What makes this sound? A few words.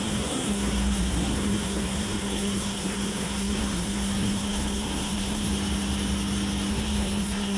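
washing machine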